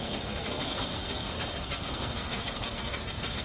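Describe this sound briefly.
Steam traction engines driving along the road.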